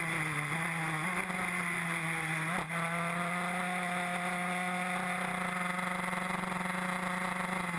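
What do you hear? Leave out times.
Onboard sound of a Radical SR4 racing sports car's engine at racing speed, its note falling under braking and downshifts and climbing again through the gears, with short breaks at the gear changes and long stretches held at high revs. A steady hiss of wind and road noise lies under it.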